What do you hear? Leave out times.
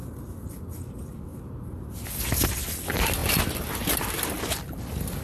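Low rumble of wind and handling noise on the microphone.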